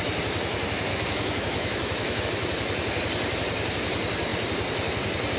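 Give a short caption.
Steady rush of stream water running over a shallow rocky riffle and stone weir.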